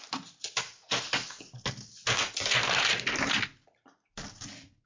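Paper rustling and crackling in a run of bursts as the release backing is peeled off sticky stabilizer and the stabilizer is pressed down by hand onto a plastic embroidery frame. The noise stops for a moment, then comes back briefly near the end.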